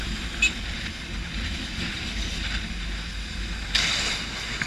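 Motorcycle riding through traffic: steady engine and road noise from the bike, with a brief louder rush of noise about four seconds in.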